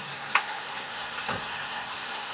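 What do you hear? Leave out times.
Wooden spatula stirring and scraping in a nonstick wok, with irregular sharp clacks against the pan over a steady sizzle of tomatoes and lemongrass cooking down in their own juice.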